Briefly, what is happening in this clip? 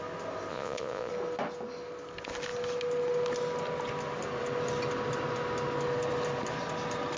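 Halogen convection oven running while roasting meat, its fan motor giving a steady hum.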